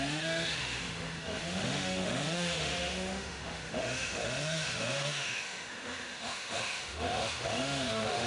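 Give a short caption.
Two-stroke chainsaw running loudly, its engine speed constantly rising and falling as it cuts through wood.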